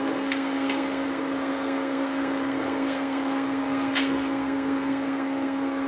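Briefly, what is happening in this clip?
Pakoras deep-frying in a wok of hot oil with an even sizzle, over a steady electric hum and high whine from the portable electric cooktop.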